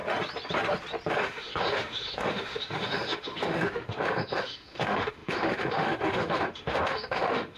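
Bird-cage floor tray being scraped clean of caked droppings and seed husks, a quick irregular run of rasping scrapes and knocks.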